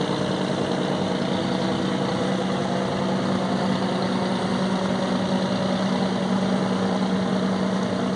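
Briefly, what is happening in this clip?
A fishing crabber's diesel engine running with a steady low drone as the boat motors away, slowly growing fainter as it draws off.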